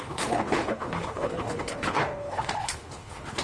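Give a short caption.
Laying hens clucking.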